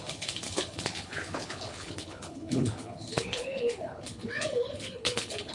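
Cumin seeds sizzling and crackling in hot oil in a kadhai, with many quick, sharp pops throughout.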